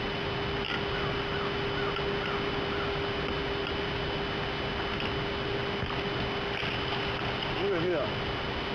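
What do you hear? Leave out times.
Scattered sharp clicks and knocks of gear being handled in a fishing boat, a dozen or so spread irregularly over a steady faint hum.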